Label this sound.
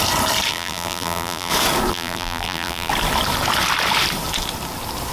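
pouring water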